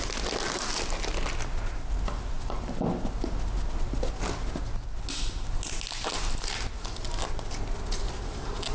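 Clear plastic wrapping crinkling and tearing as it is pulled off a water filter cartridge by hand, with irregular sharp crackles throughout.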